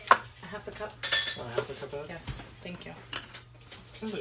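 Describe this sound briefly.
Kitchen utensils, jars and lids clinking and knocking on a stone counter as ingredients are handled. Voices are heard between the clinks.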